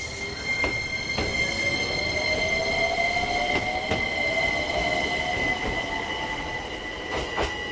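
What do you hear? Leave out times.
JR Kyushu 815 series electric train pulling out and accelerating past. Its motor whine rises in pitch as it gathers speed, over steady high-pitched tones, with sharp clicks from the wheels along the track.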